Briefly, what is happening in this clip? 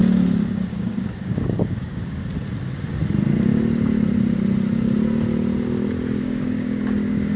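Motorcycle and car engines in slow street traffic.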